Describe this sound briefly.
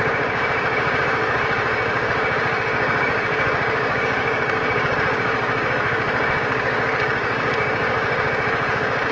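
Vespa GTV 300 ie's single-cylinder four-stroke engine idling steadily while air is bled from its freshly refilled liquid cooling system.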